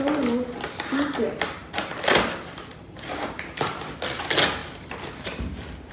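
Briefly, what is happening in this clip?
Stiff brown paper being cut open with scissors and handled.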